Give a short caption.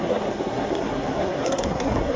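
Steady rushing of a flooded, fast-running river, an even roar with no rhythm.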